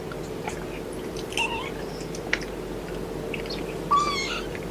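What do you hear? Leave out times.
Three-week-old kittens nursing on their mother cat: faint suckling clicks and smacks.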